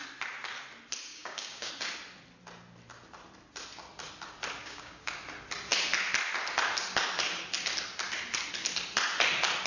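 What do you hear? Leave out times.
Body percussion.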